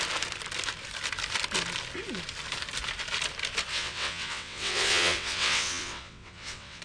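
Newspaper pages rustling and crackling as the paper is opened and leafed through, dying away near the end.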